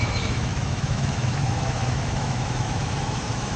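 Steady running of a small motorcycle engine, as on a Philippine motor tricycle, with street traffic around it.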